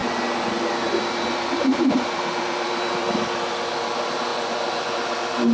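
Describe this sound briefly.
Router spindle on a CAMaster Stinger I CNC machine running steadily, fitted with a 90-degree V-bit, with a few short whirs of the machine's axis motors moving the head.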